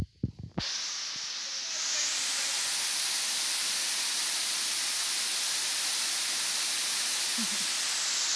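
Waterfall pouring into a rock pool: a steady rushing hiss that starts suddenly about half a second in, after a few dull low thumps.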